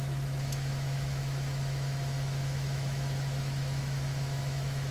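Bombardier Challenger 350 business jet in flight in its climb, its twin Honeywell HTF7350 turbofans giving a constant drone: a strong steady low hum with a few faint steady higher tones above it.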